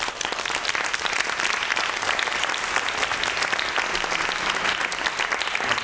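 Audience applauding: many hands clapping in a dense, even patter that breaks out all at once and holds steady.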